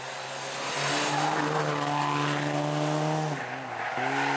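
Dacia Sandero rally car's engine pulling hard out of a bend at steady high revs; near the end the revs dip briefly and then pick up again.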